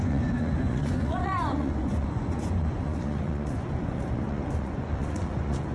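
City street background noise: a steady low traffic rumble, with a brief stretch of a voice about one and a half seconds in.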